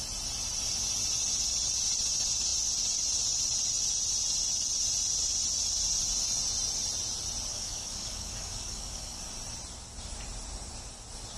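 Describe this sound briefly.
Insects droning in the background.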